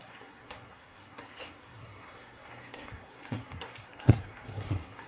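Scattered light clicks and taps from hands working yarn strands on a canvas stretched over paper. A louder knock comes about four seconds in.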